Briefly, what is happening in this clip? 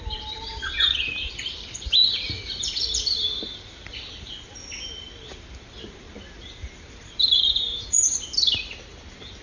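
Several forest birds singing and calling.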